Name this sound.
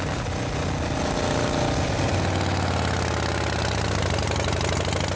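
vehicle engine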